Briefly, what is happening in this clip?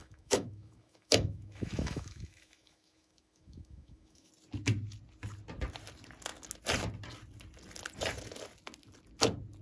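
A large mass of glossy slime being folded and pressed by hand, making irregular sticky pops and clicks with soft thuds.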